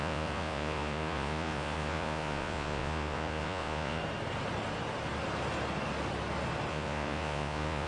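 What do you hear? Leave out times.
Roadtec RX500 cold planer running steadily while milling off worn asphalt, its diesel engine and cutting drum making a continuous low machine noise.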